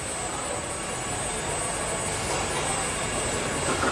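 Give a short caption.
Car assembly-line machinery running.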